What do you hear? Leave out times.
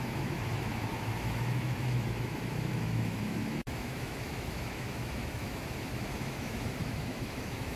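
Busy road traffic on a wet road: motorcycles, cars and city buses driving past with a steady engine rumble and tyres hissing on the wet asphalt.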